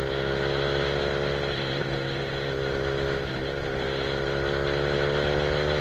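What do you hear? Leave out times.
Yamaha R15's single-cylinder engine through an aftermarket Akrapovic exhaust, cruising on the road.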